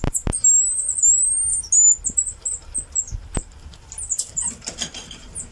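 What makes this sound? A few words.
marmoset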